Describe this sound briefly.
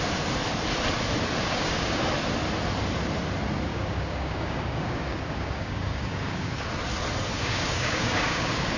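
Ocean surf breaking and washing steadily, with wind blowing across the microphone.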